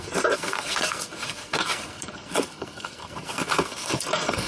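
Irregular clicks and light knocks of objects being handled, as a pair of scissors is picked up.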